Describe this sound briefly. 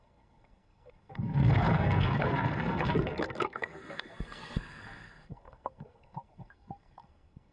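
Scuba diver breathing through a regulator underwater.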